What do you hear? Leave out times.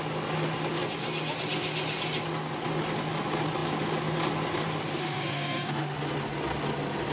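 Metal lathe running with a steady hum while its cutting tool screw-cuts a thread on a steel sleeve.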